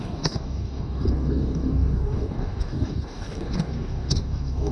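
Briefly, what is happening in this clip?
Steady low rumble of a fishing boat's engine running, mixed with wind on the microphone.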